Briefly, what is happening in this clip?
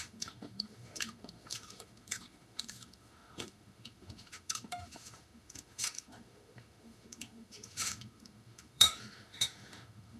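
Close-miked eating sounds: a steel spoon clinking in a stainless steel bowl of sambar and wet mouth sounds of chewing soft idli, as many irregular sharp clicks and smacks.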